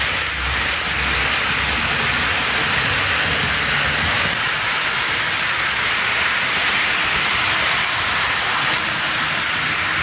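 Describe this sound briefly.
HO-scale model trains running on sectional track with moulded roadbed: a steady rushing rattle of wheels rolling on the rails.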